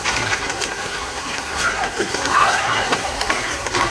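Young children's high-pitched voices calling and chattering, too indistinct for words, with scattered light knocks and a low outdoor rumble.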